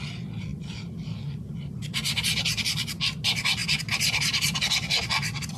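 Tip of a liquid glue bottle scratching and rubbing across paper as glue is spread along the edge. It is faint at first, then becomes a rapid run of scratchy strokes from about two seconds in.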